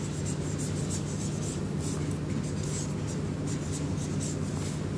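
Marker writing in short scratchy strokes as a name is written by hand, over a steady low hum.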